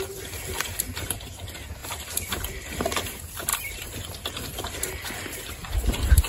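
A sow and her piglets eating feed from a tub and pans: irregular crunching and clicking of chewing. A brief low rumble about five and a half seconds in is the loudest sound.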